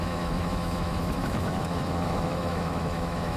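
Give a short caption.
The 50cc two-stroke engine of an early-1970s Laverda moped running under way on its first test ride after restoration.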